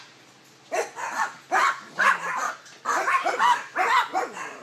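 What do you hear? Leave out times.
Dogs in a rescue kennel barking, short barks one after another.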